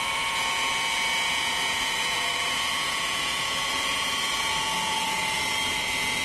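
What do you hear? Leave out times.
Three-phase induction motor running on an ABB ACS variable-frequency drive, giving a steady whine of several high tones over a hiss. The tones shift in pitch a few times as the drive's speed setting is changed on the keypad.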